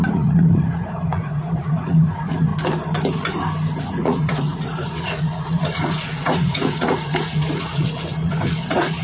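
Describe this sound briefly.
Slotted metal spatula scraping and clicking against a stainless steel frying pan as sliced mushrooms are stirred and sautéed, with the sizzle of frying.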